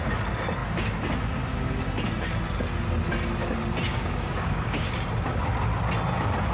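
Train rolling along the track: a steady low rumble with scattered clacks of the wheels over rail joints.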